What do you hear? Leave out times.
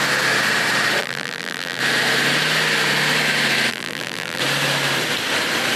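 Classic Range Rover's engine running while its front winch hauls it through deep mud, a steady whine over a low engine note that rises and falls slightly.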